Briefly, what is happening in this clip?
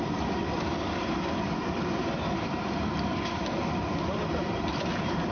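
Battered onion fritters deep-frying in a large kadai of hot oil, a steady dense sizzling.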